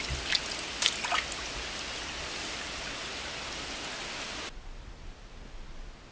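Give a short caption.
Steady rushing of a nearby stream.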